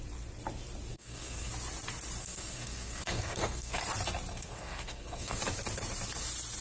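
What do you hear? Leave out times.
Masa huarache frying in hot lard in a skillet: a steady sizzle with scattered pops and crackles.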